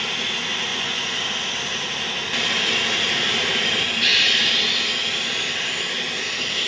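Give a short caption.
N scale model passenger train running along the track.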